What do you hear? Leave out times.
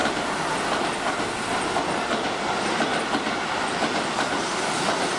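Keihan electric trains running through at speed, wheels clattering over the rail joints, while a level crossing warning bell rings steadily.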